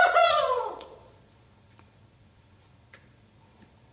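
A man's high-pitched whooping cry on stage, two quick cries that fall in pitch over about a second. After it comes quiet with a low steady hum and a few faint clicks.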